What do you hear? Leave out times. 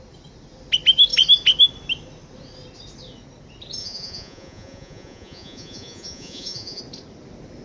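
Male house finch singing.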